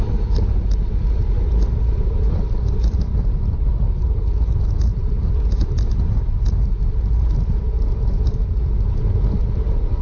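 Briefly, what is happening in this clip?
Wind rushing over a GoPro's microphone on a bicycle at racing speed: a loud, steady low rumble with faint, scattered ticks.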